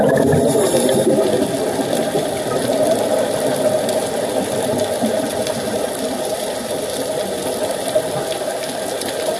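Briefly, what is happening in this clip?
Scuba diver's exhaled bubbles rushing out of the regulator, heard underwater.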